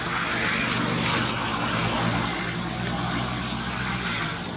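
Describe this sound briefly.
A vehicle passing at a distance.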